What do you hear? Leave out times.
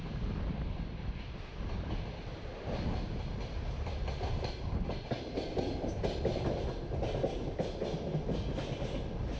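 Passenger train coach running along the track: a steady rumble with the wheels clattering over the rails, heard at the carriage window.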